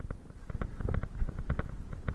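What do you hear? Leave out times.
Mountain bike ridden fast down a rocky trail: irregular knocks and rattles as the tyres and frame hit stones and roots, over a low rumble from the tyres rolling on dirt.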